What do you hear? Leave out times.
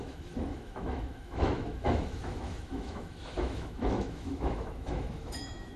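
Yokosuka Line electric train rolling slowly into an underground platform, heard from inside the driver's cab.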